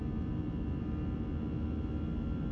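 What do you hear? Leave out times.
Airbus A320 jet engines spooling up to takeoff thrust, heard from inside the cabin.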